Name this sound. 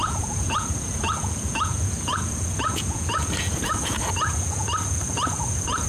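waterhen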